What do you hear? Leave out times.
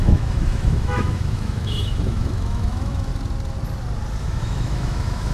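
Road traffic heard from a Honda Vario 125 motor scooter riding into slow, congested traffic.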